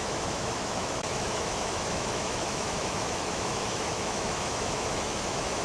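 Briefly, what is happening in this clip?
Rain falling steadily on trees and dense foliage, an even hiss with no breaks.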